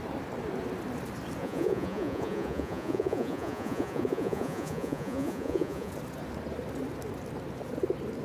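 A flock of white pigeons cooing while they feed, with short low coos overlapping and coming again and again.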